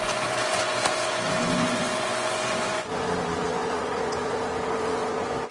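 Marinated pork sizzling as it is stir-fried over high heat in a nonstick pan, with a wooden utensil stirring and scraping the meat.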